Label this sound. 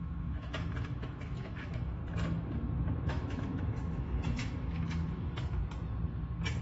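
chimney pipe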